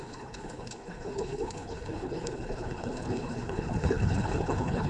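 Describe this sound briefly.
Scuba regulator exhaust: air bubbles rushing and gurgling underwater as a diver breathes out.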